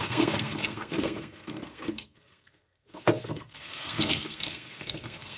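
Plastic-hulled shotgun shells tumbling out of their box onto a mat: a dense rattling cascade in two pours, with a pause of about a second between them.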